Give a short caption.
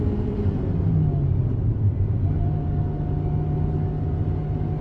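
Car engine driving along.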